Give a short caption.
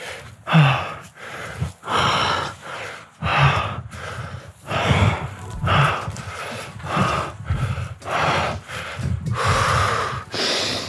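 A man breathing hard close to the microphone.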